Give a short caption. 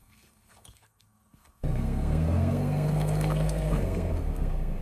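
A few light clicks of a plastic box being handled.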